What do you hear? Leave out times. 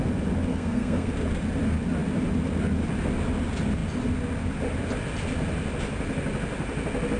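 Running noise of a moving ÖBB passenger train heard from inside the carriage.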